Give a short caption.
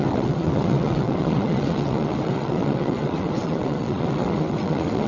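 Diesel-hauled container freight train passing close by at speed.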